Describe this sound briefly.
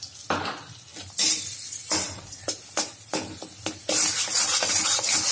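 A steel spatula scraping an iron kadhai while stirring besan roasting in ghee.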